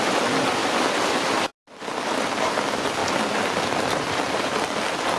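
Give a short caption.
Steady hiss of rain with faint scattered drips.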